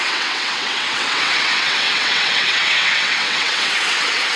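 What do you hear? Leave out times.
Twin rear-mounted turbofan engines of an Embraer ERJ regional jet landing and rolling out on the runway: a steady rushing jet noise that swells and eases a little.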